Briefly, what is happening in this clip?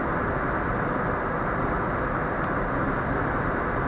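Steady road noise inside a moving car at highway speed.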